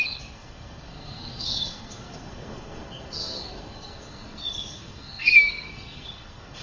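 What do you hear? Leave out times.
Birds calling over a steady outdoor hiss: short whistled chirps and calls.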